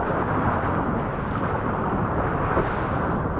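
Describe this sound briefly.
Rushing whitewater and wind buffeting a point-of-view camera's microphone as a surfboard rides a broken wave: a loud, steady rumble.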